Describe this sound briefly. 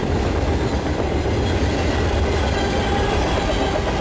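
Diesel freight locomotive rumbling as it approaches.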